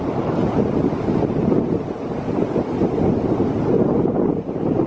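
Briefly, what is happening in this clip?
Surf breaking and washing up a sandy beach, with heavy wind buffeting the microphone; the rushing noise swells and eases as the waves come in.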